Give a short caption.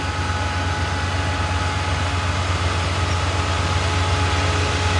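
Kubota ER448 rice combine harvester running while it cuts rice: a steady diesel engine drone with a few steady whining tones above it from the machinery.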